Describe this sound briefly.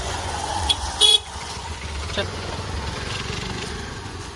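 Two short, high-pitched beeps of a motor scooter's horn.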